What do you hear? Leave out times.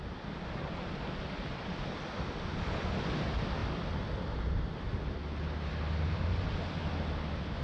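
Small waves washing onto a sandy shore in a steady surf, with wind buffeting the microphone in a low rumble.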